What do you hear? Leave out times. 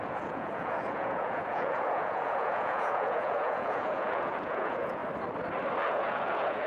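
Jet noise from a Saab JAS 39C Gripen's single Volvo RM12 turbofan during a display, running continuously and rising and falling as the aircraft manoeuvres.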